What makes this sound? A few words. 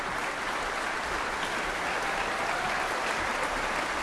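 audience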